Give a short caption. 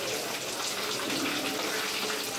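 Hot oil bubbling and sizzling steadily around pieces of marinated chicken deep-frying in a kadai, with many small crackles.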